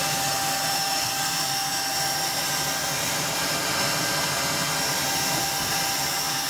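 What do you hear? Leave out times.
Cockpit noise of a Gulfstream II-SP with its Rolls-Royce Spey turbofan engines running at idle.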